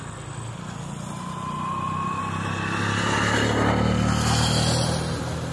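A motor vehicle engine passing by. It grows louder to a peak about three and a half seconds in, then fades, and its whine rises in pitch as it comes.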